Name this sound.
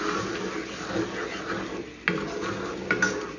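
frying sauce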